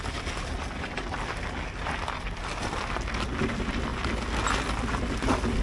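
Outdoor ambience while walking on a gravel lot: a steady low rumble of wind on the microphone, with scattered light crunches and scuffs of footsteps on gravel.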